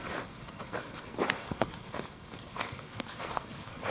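Footsteps on gravel, about two steps a second, with one sharper click about one and a half seconds in.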